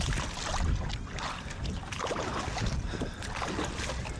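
Water splashing and slapping irregularly beside a kayak as a fish is released by hand, with a steady low wind rumble on the microphone.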